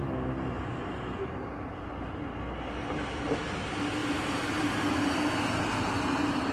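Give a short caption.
Road traffic.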